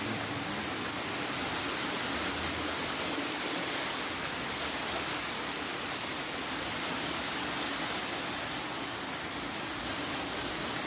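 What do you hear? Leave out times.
Steady rushing of floodwater pouring across a street, with heavy rain still falling.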